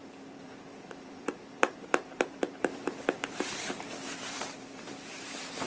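A quick run of about nine sharp clicks, some four a second, then fabric rustling and sliding over a cutting mat as the cloth is gathered up and moved.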